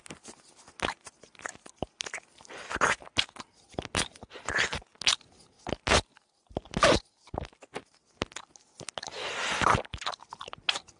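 ASMR mouth sounds made right against a wired earphone's inline microphone: wet lip smacks and tongue clicks in an irregular stream, with a few longer hissy, breathy bursts.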